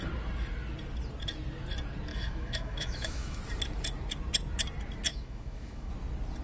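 Festool adjustable wrench handled and adjusted by hand, its worm screw turned and sliding jaw moved, giving a string of small, sharp metallic clicks, most of them bunched in the middle.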